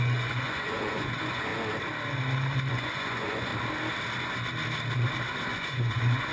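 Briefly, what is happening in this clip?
Dirt race car engine at racing speed, rising and falling in pitch over and over as the throttle is opened and lifted through the laps, heard from a camera on the front suspension.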